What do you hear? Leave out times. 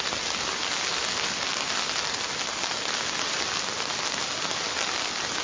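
Floodwater spilling in a wide cascade over a low ledge: a steady rushing, splashing noise that does not let up.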